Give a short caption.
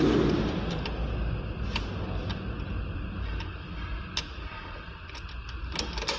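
A machine spinning down.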